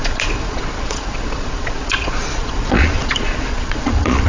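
Eating at the table: quiet chewing and mouth sounds with a few sharp clicks of food being handled, and two soft knocks about three and four seconds in.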